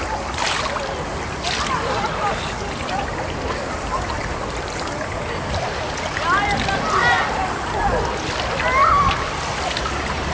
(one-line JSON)
{"title": "lippstadt, public swimming pool", "description": "walking across the area. water, children etc.\nrecorded june 23rd, 2008.\nproject: \"hasenbrot - a private sound diary\"", "latitude": "51.67", "longitude": "8.33", "altitude": "75", "timezone": "GMT+1"}